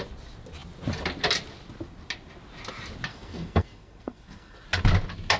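Irregular knocks and clicks of things being handled indoors, like door or drawer clunks, with a heavier thud and clack about five seconds in.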